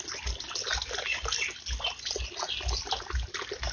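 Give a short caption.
Water trickling and lapping, with a constant crackle of small clicks and splashes.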